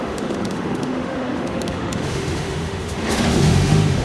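Steady traffic rumble on wet streets, with a car driving past on the wet road about three seconds in, swelling to the loudest point and fading.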